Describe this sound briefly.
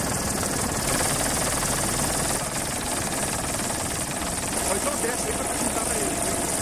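Helicopter in flight heard from on board: a loud, steady drone of engine and rotor. Its tone changes abruptly a few times.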